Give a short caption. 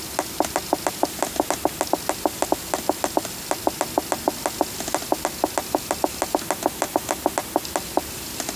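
Keypad buttons of an Autel MaxiDiag Elite MD702 handheld scan tool clicking as a menu is scrolled.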